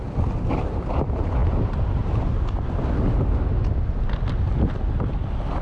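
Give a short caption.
Wind buffeting the microphone during a fast ski descent, with the hiss and scrape of skis carving through fresh snow, swelling and dipping with each turn.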